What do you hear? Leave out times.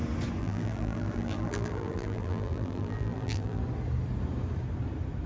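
Road traffic at a highway roundabout.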